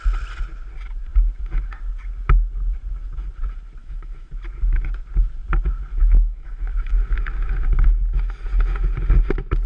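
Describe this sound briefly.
Small two-stroke dirt bike engines, including a Kawasaki KDX200, running at idle with irregular popping, under heavy low rumble and buffeting of wind on the camera microphone.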